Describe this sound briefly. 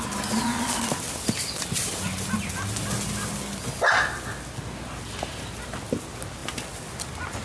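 Farmyard animal sounds.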